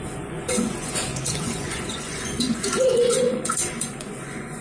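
Hand swishing and rubbing toor dal in water inside an aluminium pressure cooker to wash it: soft watery sloshing with scattered light clicks of lentils and fingers against the pot, busiest in the middle.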